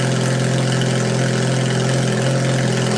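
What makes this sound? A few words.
car exhaust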